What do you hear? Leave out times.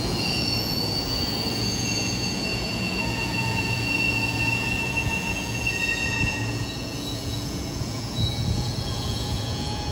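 JR 205-series electric train running along an underground station platform, its wheels squealing on the rails with several high-pitched tones that hold for most of the time over a low running rumble.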